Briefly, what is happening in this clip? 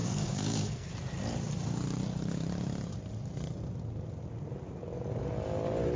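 Off-road dirt bike engines revving hard as a string of bikes races past close by, one after another. Each pass swells and fades, with the engine pitch gliding up and down as riders work the throttle through the corner.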